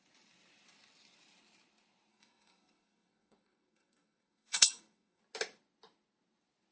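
Two sharp clicks close together about five seconds in, the first the louder, followed by a faint third tick; a faint hiss in the first two seconds.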